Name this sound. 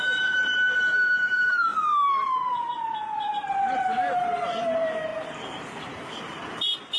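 siren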